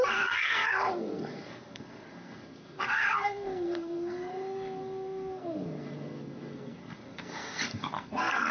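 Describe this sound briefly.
Domestic cat yowling.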